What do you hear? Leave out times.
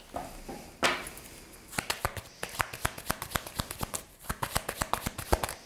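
Tarot cards shuffled by hand and laid down on a tabletop: runs of quick card clicks and slaps, with pauses between the runs.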